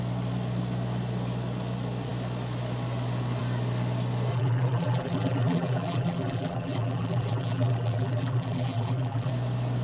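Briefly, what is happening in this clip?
Bombardier Dash 8-100 turboprop heard inside the cabin beside the propeller: a steady low propeller drone and hum under a constant airflow hiss.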